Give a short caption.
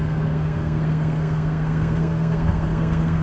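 A vehicle driving along a paved road.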